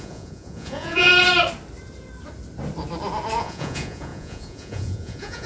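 A goat bleats once, loud, its pitch rising then falling over nearly a second, starting about a second in.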